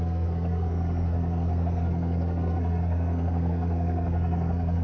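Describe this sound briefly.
Steady drone of an abra's inboard diesel engine running at an even speed, heard close up from on board the boat.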